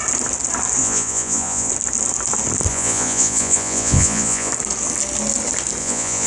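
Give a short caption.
Pot of meat in broth boiling on a stovetop: a faint, steady bubbling patter.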